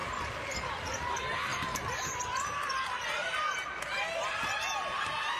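Basketball being dribbled on a hardwood court, with sneakers squeaking in short curving chirps and a steady murmur from the arena crowd.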